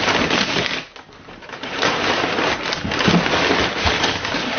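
Crumpled brown kraft packing paper crackling and rustling as it is pulled out of a cardboard box and handled, with a short lull about a second in.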